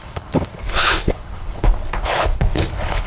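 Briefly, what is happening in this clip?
Clear plastic shrink wrap being slit with a blade and pulled off a sealed box of Bowman's Best baseball cards, crinkling and tearing, with scattered sharp clicks.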